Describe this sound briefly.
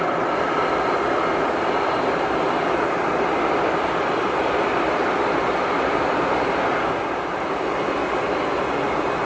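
Boeing 737-800's CFM56-7B turbofan engines running at taxi power: a steady jet rush with a faint high whine.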